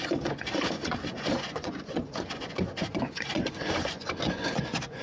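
Irregular clicks, taps and scrapes of a plastic EVAP canister vent valve being slid back into its mounting hole in its nylon bracket under the car.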